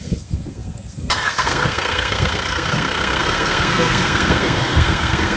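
A motor vehicle's engine starts suddenly about a second in and then runs steadily.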